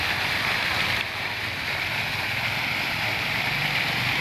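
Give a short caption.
Fountain water jets spraying and falling into the basin.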